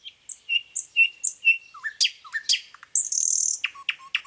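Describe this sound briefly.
Small bird chirping: quick high notes and short pitch glides that end in a fast buzzy trill. This happens in two bouts.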